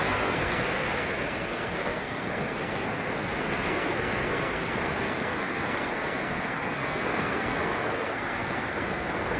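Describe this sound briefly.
Sea surf: waves breaking and washing up a sandy, shell-strewn beach in a steady rush that swells and eases a couple of times.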